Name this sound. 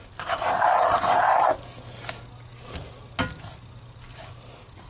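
spoon stirring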